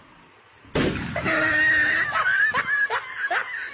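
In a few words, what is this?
snore, laughter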